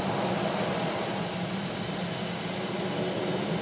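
Karcher Opti Wash 8000 in-bay automatic car wash spraying the vehicle in the bay with high-pressure water jets: a steady, loud rushing hiss.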